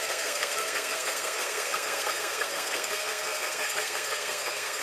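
Kohler Magnum M18 twin-cylinder engine spun over by its electric starter with the spark plugs out, a steady, rapid mechanical rhythm with no firing, on a weak battery. It is being cranked to build oil pressure before the first start.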